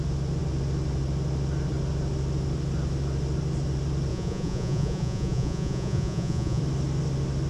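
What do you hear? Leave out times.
Helicopter in flight: the rotor and engine make a loud, steady drone that does not change.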